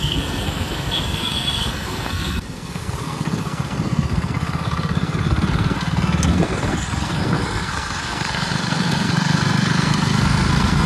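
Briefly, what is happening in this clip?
Busy road traffic: vehicle engines and tyre noise running steadily.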